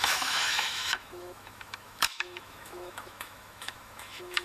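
Handling of a homemade MDF rubber-band ping pong ball shotgun: a scraping rustle ending in a click, then a sharp loud snap about two seconds in, followed by a few lighter clicks of the wooden mechanism.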